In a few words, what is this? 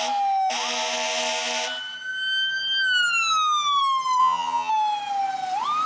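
fire truck siren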